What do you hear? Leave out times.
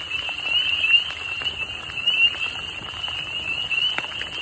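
Dense chorus of small frogs calling at a breeding pool: a continuous, high-pitched stream of many overlapping short rising calls.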